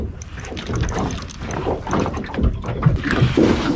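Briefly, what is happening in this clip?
Handling noises of fishing tackle: small irregular clicks and rustles as hook, line and lure are worked by hand, over a steady low rumble of wind and water.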